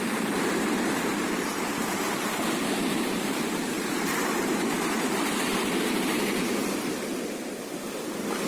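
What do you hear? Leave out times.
Small sea waves breaking and washing up onto a sandy beach.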